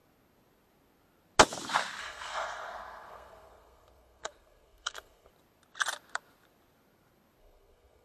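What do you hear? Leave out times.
A single rifle shot from a .308 Win carabine.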